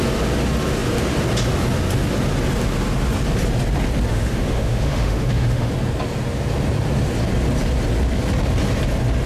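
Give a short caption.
Tatra tram running along the track: a steady low rumble of motors and wheels on the rails.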